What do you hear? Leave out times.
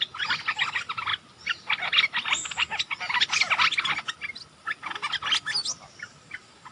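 Bulbuls calling.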